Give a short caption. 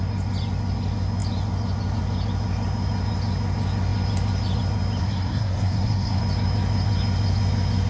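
Diesel locomotives hauling a coal train as they approach: a steady low engine drone that grows steadily louder.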